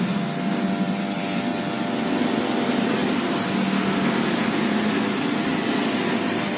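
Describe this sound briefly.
Electric hair clipper running steadily, buzzing as it trims hair at the side of the head.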